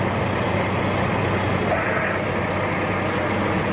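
Large emergency vehicle's engine idling steadily, a constant low hum under a noisy rumble.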